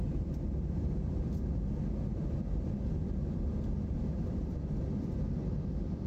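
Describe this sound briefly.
Inside the cabin of a jet airliner climbing just after takeoff: the steady, loud low rumble of the engines at climb thrust and rushing air.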